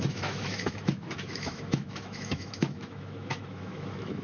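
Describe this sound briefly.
Evinrude outboard motor running steadily at idle, under wind and water noise.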